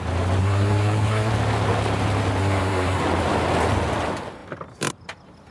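Car's engine and tyre noise, steady and loud for about four seconds, then dying away as the car stops. A sharp click of the car's door opening comes about five seconds in, followed by a few lighter clicks.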